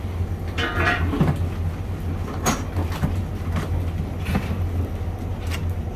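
A knife and gloved hands working cooked lamb heads on a steel tray: scattered sharp clicks, scrapes and short clatters, the loudest about a second in and near the three-second mark, over a steady low hum.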